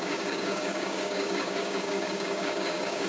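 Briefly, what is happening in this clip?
Metal lathe running steadily under power, its change-gear train driving the leadscrew for single-point thread cutting. It makes an even mechanical hum with several fixed tones.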